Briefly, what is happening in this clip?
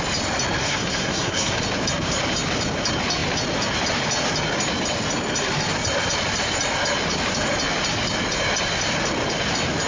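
Griswold mechanical level-crossing bells ringing in a quick, even rhythm.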